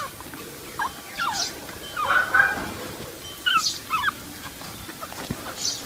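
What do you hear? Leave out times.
Month-old Pomeranian puppy squealing in short, high-pitched whines, about six of them with brief pauses in between.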